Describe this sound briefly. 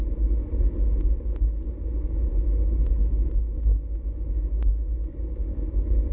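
Wind buffeting the microphone of a GoPro Hero4 Session on a moving bicycle: a steady, loud low rumble that rises and falls in gusts, with scattered light clicks throughout.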